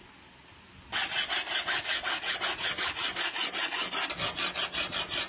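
An abrasive block rubbed rapidly back and forth along a guitar's fretboard and frets, dressing the frets. It starts about half a second in, as loud, even scraping strokes at about six a second.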